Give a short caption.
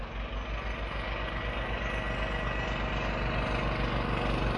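1967 Ski-Doo Olympique snowmobile's 250 cc single-cylinder two-stroke engine running as the sled approaches. Its pulsing exhaust note grows steadily louder as it draws near.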